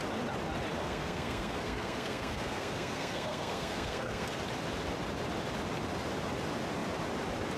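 Steady rushing of sea surf and wind, with faint voices under it.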